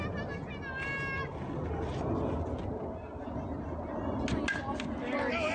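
A bat strikes a pitched baseball with one sharp crack near the end, over a murmur of spectators' voices. A high-pitched held shout comes about a second in, and shouting starts right after the hit.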